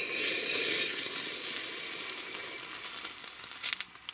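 Steady hiss of freshly boiled water in a camp pot, fading gradually, then a couple of short clinks and water poured from the pot into a cup near the end.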